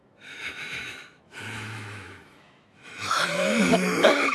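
A young man's heavy, strained breathing in intense concentration: two forced breaths, then a longer, louder groan of effort near the end with a wavering pitch.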